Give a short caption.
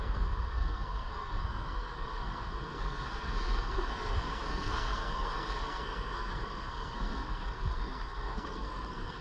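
River water rushing and rippling past a kayak's hull.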